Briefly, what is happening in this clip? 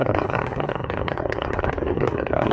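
Falcon 9 rocket's first-stage engines heard from afar during ascent: a loud, continuous rumble with ragged crackling, swelling and easing a little in strength.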